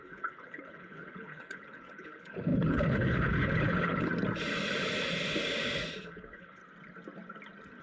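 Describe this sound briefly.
Scuba regulator breathing underwater.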